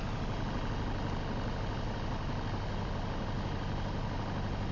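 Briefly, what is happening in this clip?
Light aircraft's engine and propeller droning steadily inside the cockpit on the approach to land.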